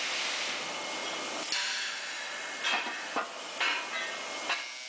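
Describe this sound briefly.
Foundry moulding work at a green sand moulding machine.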